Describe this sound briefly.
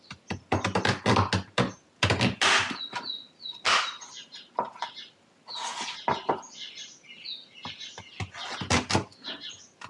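Kitchen knife cutting through raw sweet potato and knocking on a plastic cutting board: runs of sharp cuts and clacks with short pauses between them.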